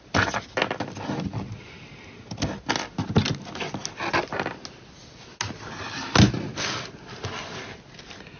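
Handling noise from unplugging a USB-C cable and a small USB-C tester stick and swapping laptop machines on a wooden bench: scattered clicks, knocks and rustles. A single sharp click about six seconds in, the loudest sound, is the tester being pushed into a USB-C port.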